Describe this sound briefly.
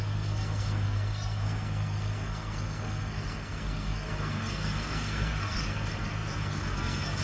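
Diesel engines of dump trucks and a small Komatsu D21A bulldozer running steadily at a distance, a low continuous drone.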